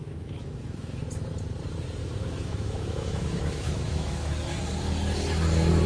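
A motor vehicle's engine running, a steady low hum that grows louder as it approaches and is loudest near the end.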